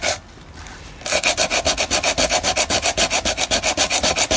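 80-grit sandpaper rubbed quickly back and forth by hand over a cured epoxy plug on a hard plastic Jolly Ball, sanding it flush with the ball's wall. The strokes are rapid and even. They pause briefly about half a second in, then run steadily until they stop near the end.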